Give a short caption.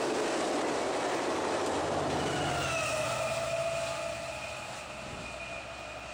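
A diesel-hauled passenger train approaching and passing at speed.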